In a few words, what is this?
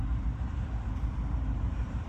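freight train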